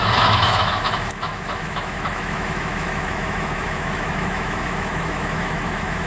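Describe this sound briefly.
Diesel railcar engines idling steadily.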